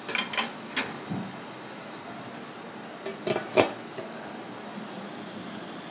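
Plates and a lid knocking against a metal steamer pot as it is loaded and covered: a few light clinks about half a second in, then a louder cluster of clanks near four seconds, over a steady background hiss.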